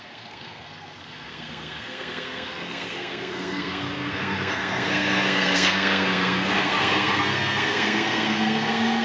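Large diesel tour bus driving past close by: engine and tyre noise growing louder as it approaches and loudest as it passes, the engine note holding steady and rising slightly in pitch. The sound cuts off abruptly near the end.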